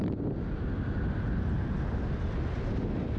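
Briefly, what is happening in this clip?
Loud, steady wind rush over the helmet camera's microphone during a fast parachute swoop to landing.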